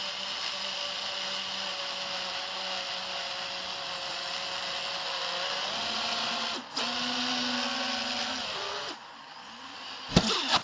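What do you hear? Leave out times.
FPV quadcopter's motors and propellers whining, pitch rising and falling with the throttle, heard from the onboard camera.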